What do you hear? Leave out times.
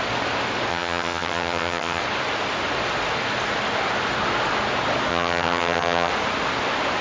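Shallow creek water flowing over a rocky riffle: a steady, even rush of water that does not change.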